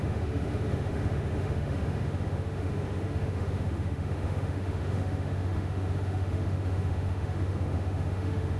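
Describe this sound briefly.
Steady engine and road noise heard from inside a vehicle cruising at highway speed.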